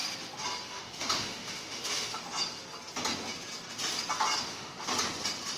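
Brick force mesh welding machine running, with a metallic clatter that swells about once a second as it cycles through its welds and wire feed.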